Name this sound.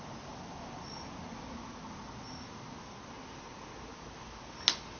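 cricket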